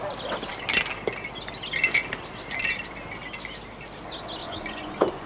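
Outdoor garden ambience with birds chirping in short high phrases, and a few soft knocks, the loudest near the end.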